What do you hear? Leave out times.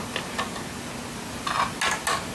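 LEGO plastic parts clicking as a hand-cranked model of a Leibniz stepped drum turns, its stepped teeth catching the small gear on the counting shaft.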